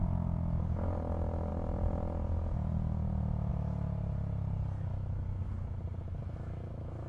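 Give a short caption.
Motorcycle engine running in slow traffic.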